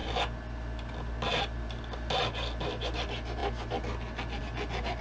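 Small hand file rasping across the edge of a sand-cast silver piece, rounding off the sharp edge left by the saw. A few separate strokes, then quicker, shorter strokes from about halfway.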